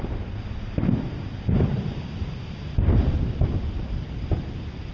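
Aerial fireworks shells bursting: three sharp reports, about a second in, near two seconds and three seconds in, then two fainter pops. Each report trails off in a low rumble.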